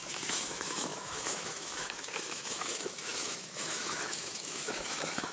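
Footsteps crunching through dry fallen leaves, with twigs snapping and branches rustling against clothing as people push through undergrowth.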